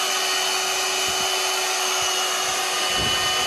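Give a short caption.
Corded electric drill driving a reduction gearbox that screws a steel screw pile into the ground: a steady motor whine whose pitch sags and recovers a few times.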